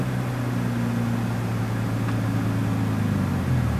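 Infiniti G35 coupe's 3.5-litre V6 engine running with a low, steady hum, heard from inside the cabin, as a learner lets out the clutch and gets the manual car moving in first gear without stalling.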